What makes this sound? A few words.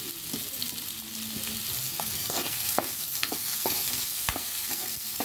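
frying vegetables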